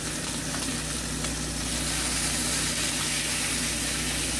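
Food sizzling steadily in a hot frying pan on a gas burner, growing a little louder about two seconds in, with a few light scrapes and ticks of a utensil stirring in the pan.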